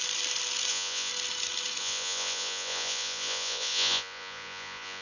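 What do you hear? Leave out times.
Stick-welding arc from a Suzukid Imax 120 SIM-120 DC inverter welder burning a rod on steel.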